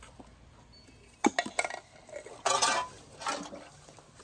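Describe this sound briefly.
A metal bucket clanking and muddy sewer water splashing as roots and muck are cleared out of a manhole.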